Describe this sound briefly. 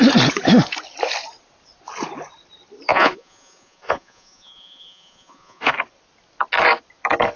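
A long bamboo pole plunging into the river and being pulled out to push a bamboo raft along.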